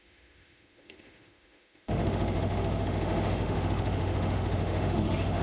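Low, faint sound for about two seconds, then a sudden jump to a boat's outboard motor running at a steady pitch, loud and close as heard from inside the aluminium boat.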